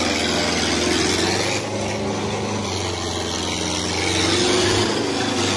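Sonalika DI 750 tractor's diesel engine running at high revs under heavy load, a steady labouring drone whose pitch wavers slightly.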